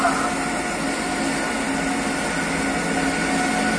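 PKP Intercity EU160 Griffin electric locomotive drawing into the station: a steady electric hum with several held tones over a hiss.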